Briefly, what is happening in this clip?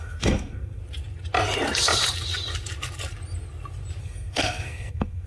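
Fingers pressing and tapping the crisp skin of a whole fried fish on a glass plate.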